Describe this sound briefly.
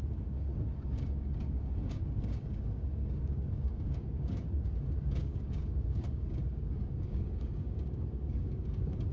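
Car engine and tyre noise heard from inside the cabin while climbing a steep road: a steady low rumble, with scattered light knocks and rattles as the car runs over the rough, patched surface.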